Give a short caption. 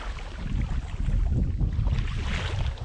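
Water splashing and sloshing in a shallow creek in uneven surges.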